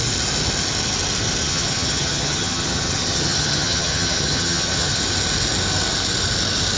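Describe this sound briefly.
3Doodler 3D printing pen whirring steadily, its cooling fan and filament drive running as it extrudes ABS plastic.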